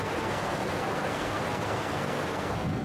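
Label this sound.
water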